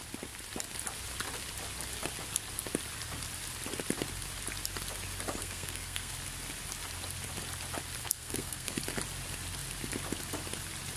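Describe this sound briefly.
Steady rain falling, with many individual drops ticking irregularly on a hard surface close by.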